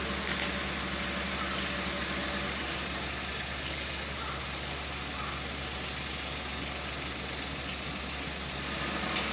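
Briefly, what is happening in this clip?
Steady low mechanical hum of idling machinery, running unchanged throughout.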